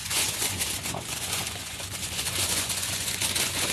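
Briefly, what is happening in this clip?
Food wrapped in water-lily leaves grilling over an open fire: dense crackling and rustling.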